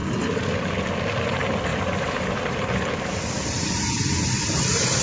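Grated carrots and milk reducing in a large aluminium pot over high heat, with a steady sizzle that grows louder, the hiss getting stronger about halfway through as the milk dries off.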